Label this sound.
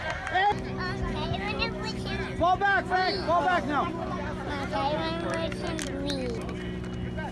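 crowd voices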